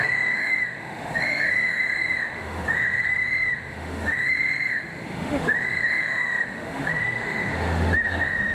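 A whistle blown in a steady rhythm of about seven long, even blasts, each close to a second long with short gaps between, over a low steady hum.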